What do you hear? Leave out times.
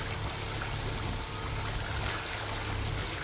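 Water rushing and splashing along a sailboat's hull as it motors slowly, over a steady low engine hum.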